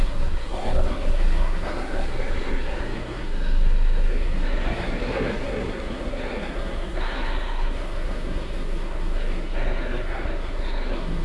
wilwerwiltz, station de controlee
At the regional association for the technical inspection of cars. A long row of cars waiting for the inspection. The sound of the control routine recorded inside of the inspection hall.
Wilwerwiltz, Kontrollstation
Bei der regionalen Filiale der technischen Kontrollstation für Autos. Eine lange Reihe von Autos wartet auf die Inspektion. Das Geräusch von der Kontrollroutine, aufgenommen in der Inspektionshalle.
Wilwerwiltz, station de contrôle
Chez l’association régionale pour le contrôle technique des véhicules. Une longue file de voitures attend pour le contrôle. Le bruit de la routine du contrôle enregistré dans le hall d’inspection.
Lellingen, Luxembourg, 13 September 2011